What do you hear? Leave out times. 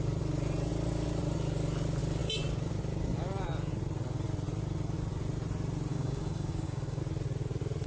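Motorcycle engine running steadily while riding along a rough dirt road.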